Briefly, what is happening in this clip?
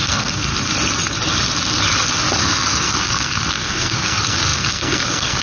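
Chopped brinjal and drumstick frying in hot oil in a small clay pot over a wood fire: a steady sizzling hiss.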